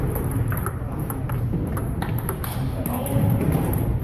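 Table tennis rally: the celluloid ball clicking sharply off paddles and table at irregular intervals, echoing in a large gym hall, over a murmur of voices.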